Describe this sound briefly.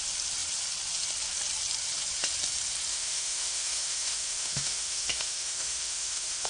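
Shrimp frying in avocado oil in a pan, sizzling steadily.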